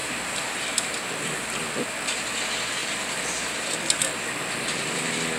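A Jack Russell–Chihuahua mix eating from its bowl: a few sharp crunches of chewing over a steady hiss, two of them close together past the middle.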